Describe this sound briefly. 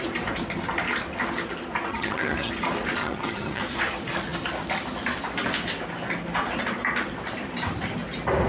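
A litter of puppies eating from a shared bowl: a dense run of wet lapping and smacking clicks over a faint steady hum.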